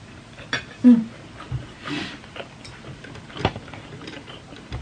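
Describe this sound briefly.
Metal forks clicking and scraping against ceramic plates as two people eat, in scattered light clinks.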